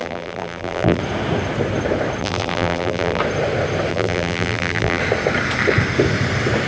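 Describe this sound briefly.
Fireworks and firecrackers going off: many scattered sharp bangs and pops over a continuous crackle.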